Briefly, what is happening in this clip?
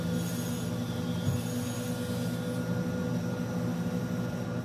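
Table saw running steadily with a constant hum.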